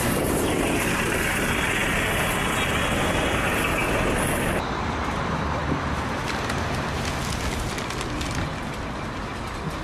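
City street ambience: a steady wash of traffic noise that drops off abruptly about four and a half seconds in, leaving quieter street sound with faint clicks.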